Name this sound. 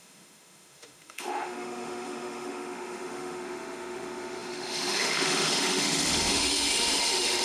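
drill press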